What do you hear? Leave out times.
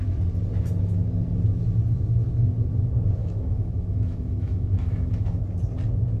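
Wooden dresser drawers being pulled open and shut and their contents rummaged through.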